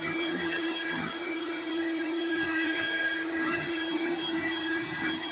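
Corded stick vacuum cleaner running with a steady motor whine as its head is pushed over a hardwood floor.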